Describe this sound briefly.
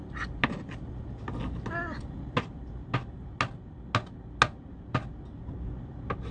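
Kitchen knife cutting a block of soft tofu into cubes on a wood-fibre composite cutting board: irregular sharp knocks of the blade meeting the board.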